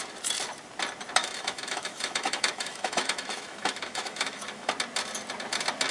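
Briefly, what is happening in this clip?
Hamster gnawing and clawing at wire cage bars: rapid metallic clicking and rattling in runs with short pauses.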